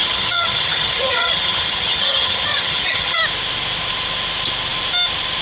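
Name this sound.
animal calls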